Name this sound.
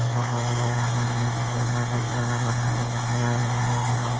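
hum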